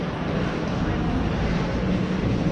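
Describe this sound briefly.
Busy indoor shopping-mall ambience: a steady low hum under the background murmur of people's voices, with no single sound standing out.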